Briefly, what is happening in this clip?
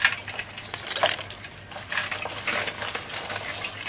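Lumps of charcoal being set onto a smoking twig fire, clinking and knocking against each other in irregular clusters.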